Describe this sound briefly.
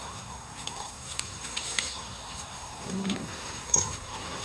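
Vultures feeding at a buffalo carcass: scattered sharp pecks and tearing at meat and bone, with a few short calls among the birds.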